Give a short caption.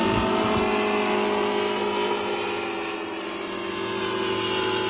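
Two O.S. FR7-420 seven-cylinder radial engines on large radio-control scale model planes flying together, running steadily.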